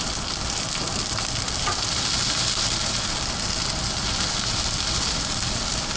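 Charbroiled oysters sizzling on a hot grill: the melted spicy tasso garlic butter bubbling in their shells. It is a steady hiss with fine crackles throughout.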